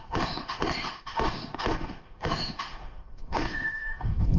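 Pistol shots at a steady pace of about two a second, each followed by the ringing of a struck steel plate target. There are six shots, the last after a gap of about a second.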